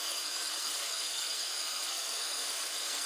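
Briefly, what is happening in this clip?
DeWalt miter saw running at full speed with a steady high whine as its blade is pulled down through a vinyl (PVC) rain gutter, cutting it to length.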